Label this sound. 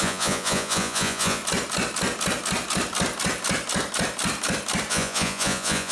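stationary engine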